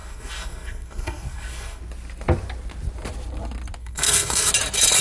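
Kitchenware being rummaged below a counter: a single knock about halfway, then a burst of clinking and clattering of dishes and utensils near the end.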